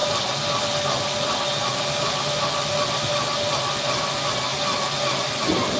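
Electric drill running steadily with a whine as it bores a hole through a painted wooden panel. Near the end the motor winds down with a falling pitch and stops.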